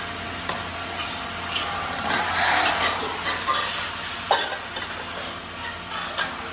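Belt-driven lathe running with a steady hum while a hand-held tool scrapes against a spinning aluminium bucket, the scraping swelling for a moment about two and a half seconds in; a couple of sharp metallic clicks follow.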